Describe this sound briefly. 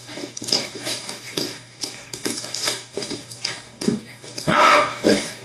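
Small puppy barking.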